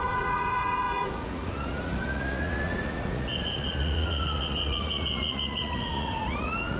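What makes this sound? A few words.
police siren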